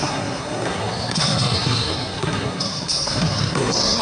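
Basketball game on a hardwood gym floor: sneakers squeaking in repeated short high squeals and the ball bouncing with sharp knocks, echoing in a large hall.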